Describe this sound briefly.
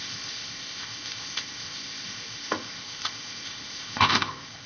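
Prawns and green chillies sizzling in a frying pan, with a wooden spatula knocking and scraping against the pan as they are stirred. The knocks come at scattered moments.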